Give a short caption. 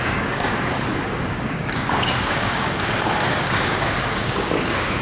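Tennis rally on an indoor hard court.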